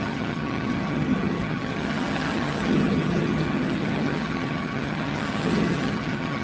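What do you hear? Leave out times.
Anak Krakatoa volcano erupting.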